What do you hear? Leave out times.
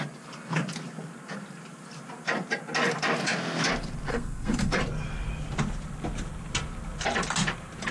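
A boat's engine running slowly.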